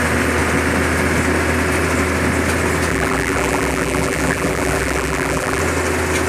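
Tracked combine harvester running steadily as it cuts soybeans: a loud, even engine drone with the machinery's hum, unbroken throughout.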